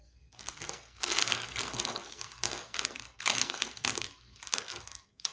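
Plastic marker pens clattering and rustling against each other and the cloth as hands rummage through a pile of them, in several bursts of noise with a sharp click near the end.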